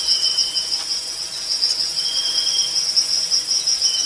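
Forest insects chirring: a steady high-pitched chorus, with a second, slightly lower trill that starts and stops three times.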